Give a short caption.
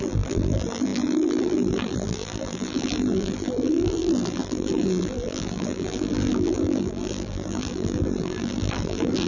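A flock of fancy pigeons cooing, low rolling coos from several birds overlapping one after another.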